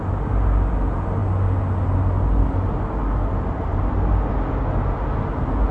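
Steady background room noise: a low rumble with a hiss over it, and no distinct events.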